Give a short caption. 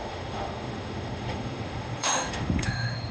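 Sharp metal-on-metal clanks.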